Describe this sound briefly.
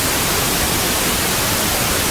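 Steady, loud hiss of static, strongest in the high end and unchanging throughout: recording noise rather than any sound from the scene.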